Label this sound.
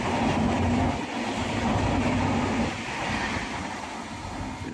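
train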